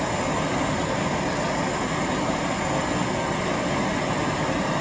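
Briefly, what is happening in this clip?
A hand file rasping in short strokes on a small brass piece.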